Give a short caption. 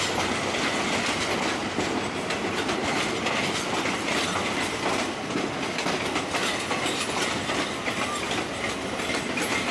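A diesel-hauled passenger train departing at low speed.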